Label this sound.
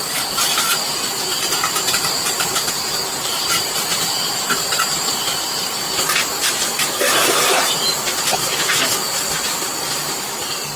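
bricklaying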